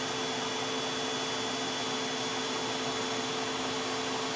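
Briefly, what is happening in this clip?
DeWalt 611 trim router turned down low on its speed dial, spinning a single-flute 1/8-inch bit that mills HDPE on a LowRider 2 CNC: a steady whine over an even rush of noise.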